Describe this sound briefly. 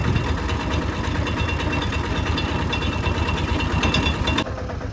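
A small engine running steadily with a rapid, even pulse, as used to drive a roadside sugarcane juice crusher's geared rollers.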